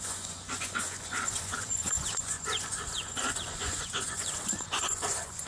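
German Shepherd panting close by, with scattered sharp clicks and scuffs; two louder clicks come a little past one and a half seconds in.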